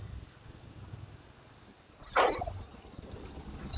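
Small motorcycle engine running faintly as the bike rides away, with a short high-pitched squeal about two seconds in and another starting at the very end.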